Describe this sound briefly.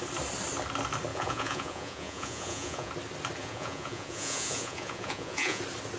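Water simmering in a covered kadai under a tiffin box of egg set to steam: a faint, steady patter of small bubbling ticks.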